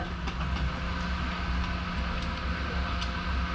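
Dive boat's engine running with a steady low rumble, with a few light clicks over it.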